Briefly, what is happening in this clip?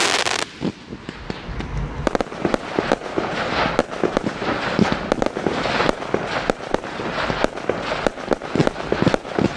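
Daytime fireworks.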